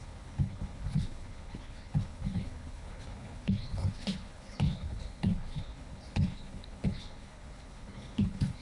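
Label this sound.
stylus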